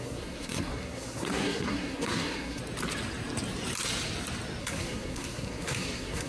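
Sharp knocks and slaps from a marching armed drill team's rifles and boots, about one a second, the loudest about one and a half seconds in.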